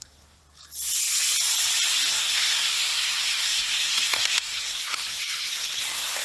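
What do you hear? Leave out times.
Lump of calcium carbide fizzing and hissing loudly as water reacts with it and gives off acetylene gas.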